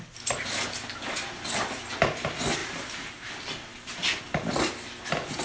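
Scissors cutting through fiberglass cloth, an irregular string of crisp snips.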